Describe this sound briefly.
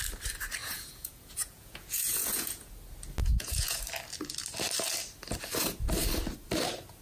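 Hands handling plastic containers and a silicone zip pouch.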